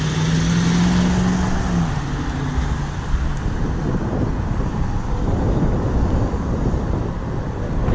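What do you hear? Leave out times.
Wind rushing and buffeting over the microphone of an electric scooter riding at speed on a street, with road noise underneath.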